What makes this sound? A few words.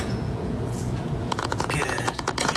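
teaspoon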